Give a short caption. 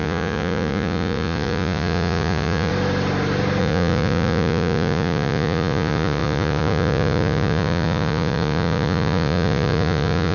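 Engine of a wheeled underground mining drill jumbo running steadily at idle, with a constant low hum and a higher tone that swells and fades at times.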